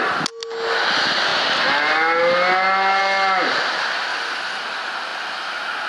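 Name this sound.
cow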